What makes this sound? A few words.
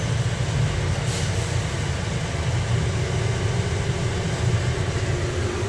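people mover train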